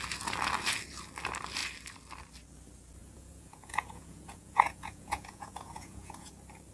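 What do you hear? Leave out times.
Dry, crumbly soap squeezed and crushed in the hands.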